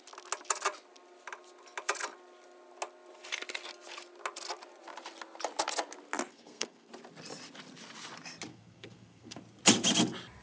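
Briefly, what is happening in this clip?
Scattered metallic clicks, clinks and rattles as fasteners are worked out of the plastic underbody panel of a Kawasaki Mule Pro FX and the panel is handled.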